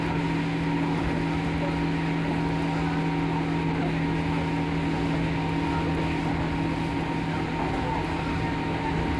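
Running sound inside a JR Kyushu 103 series 1500 subseries motor car: the MT55 traction motors and gearing whine at a steady pitch over the rumble of wheels on track, the train running at constant speed.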